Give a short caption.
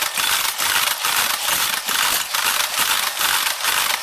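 Wheels of loaded crude-oil tank cars clattering over a rail diamond crossing.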